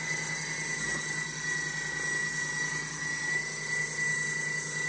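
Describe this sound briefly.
KitchenAid food processor motor running steadily with a high whine, chopping green peppers dropped in through the feed tube.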